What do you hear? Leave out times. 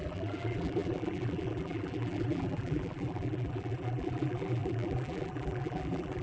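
Tour boat's engine running steadily at cruising speed, a low even hum over rushing water and wind noise.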